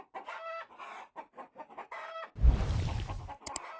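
A chicken clucking in a quick run of short, repeated calls. About two and a half seconds in, a loud burst of noise with a heavy low end takes over for about a second, followed by a couple of sharp clicks.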